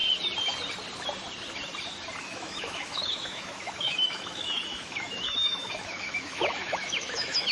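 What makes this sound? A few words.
songbird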